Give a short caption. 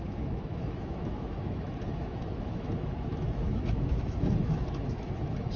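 Road noise inside a moving car on a bumpy street.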